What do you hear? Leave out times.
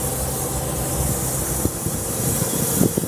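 South African Railways-style 2-6-2 miniature steam locomotive moving slowly past, with a steady hiss of steam.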